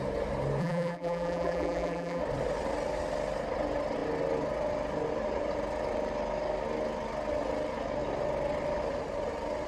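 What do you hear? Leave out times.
A truck-mounted aerial lift (sky truck) runs with its engine and hydraulic drive making a steady hum while the boom swings the work bucket.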